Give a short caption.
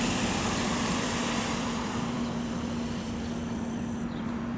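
Road traffic by an intersection: a steady low hum throughout.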